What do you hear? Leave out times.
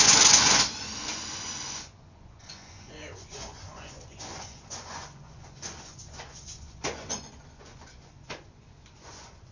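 Light metallic clinks and taps of tools and parts on a dirt bike's frame and engine.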